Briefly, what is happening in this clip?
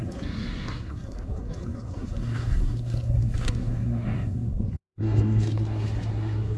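Boat motor running steadily with a low, even hum, and faint splashes of water.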